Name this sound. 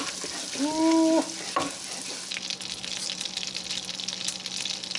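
frying pan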